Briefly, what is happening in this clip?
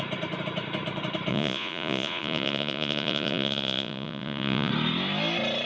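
1999 Kawasaki KX80's small single-cylinder two-stroke engine, heard close at its FMF silencer: idling.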